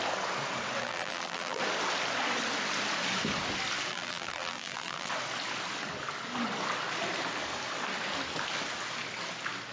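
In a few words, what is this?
applause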